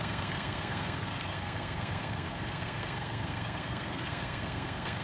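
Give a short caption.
Kubota combine harvester's diesel engine idling steadily.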